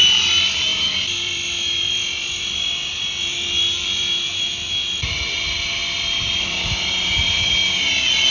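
Toy radio-controlled helicopter's small electric rotor motors whining: they spin up suddenly, rising in pitch, then settle into a steady high whine as it flies. The pitch shifts slightly about five seconds in, and there is a low thump near the end.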